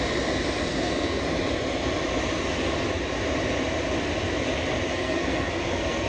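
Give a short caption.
Steady, loud jet-engine noise from an Airbus A320 during pushback, heard from the open cab of the tug pushing it.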